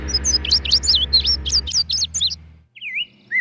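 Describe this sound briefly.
Birds chirping.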